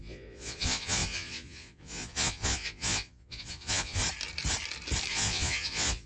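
Quick, irregular rubbing and scraping strokes of a disposable-gloved hand turning a bottle cap between its fingers, with short pauses between bursts.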